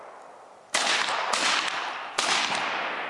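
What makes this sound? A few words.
gunshot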